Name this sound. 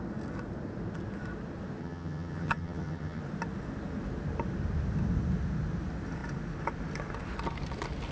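engine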